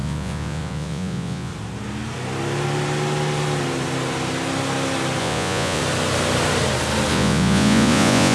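Dodge Ram 2500's gasoline Magnum engine revving hard as the truck spins donuts in dirt, with its rear tyres spinning and flinging mud. The revs climb about a third of the way in, dip briefly near the end, then rise again to the loudest point.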